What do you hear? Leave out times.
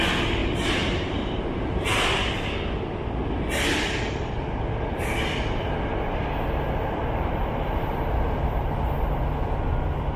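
Tokyo Metro Marunouchi Line train pulling out of the station and running off into the tunnel.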